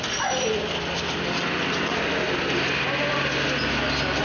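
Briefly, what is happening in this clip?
Electric drive motor of a homemade solar-powered mobility-scooter-type vehicle, running with a low steady hum as it moves slowly forward, with faint voices in the background.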